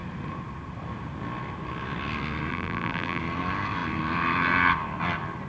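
Off-road motorcycle engines running on a motocross track, one engine's sound building over a few seconds to a louder peak and then dropping off sharply about four and a half seconds in.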